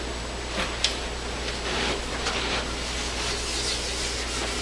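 A couple of small sharp clicks as a marker is handled, then a felt whiteboard eraser rubbing across a whiteboard from about one and a half seconds in.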